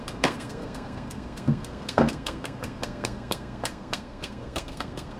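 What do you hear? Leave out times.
A club knocking a live mullet on the head against a wet floor to stun it. Two hard knocks come first.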